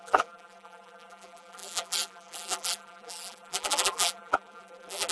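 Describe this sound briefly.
Scattered sharp clicks and clatter of hand work on a vehicle's rear differential, over a faint steady hum.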